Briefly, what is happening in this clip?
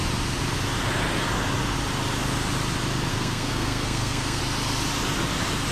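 Kärcher K4 pressure washer rinsing a car: a steady hiss of the water jet striking the paintwork over the hum of the running pump motor.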